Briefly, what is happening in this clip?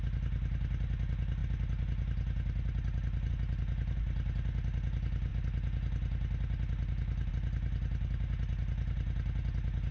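Polaris Scrambler 1000 ATV engine running steadily, its note holding the same throughout.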